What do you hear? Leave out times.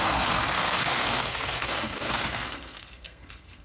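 Plastic air-cushion packing rustling and crinkling as a boxed item is pulled out of a cardboard shipping box.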